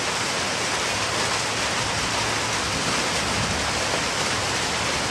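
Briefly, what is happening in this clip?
Steady, even hiss-like background noise with no distinct events in it.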